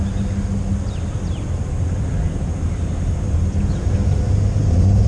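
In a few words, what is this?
pickup truck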